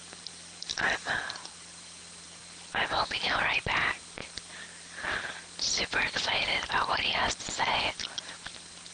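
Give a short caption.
A person whispering in short phrases with brief pauses between them.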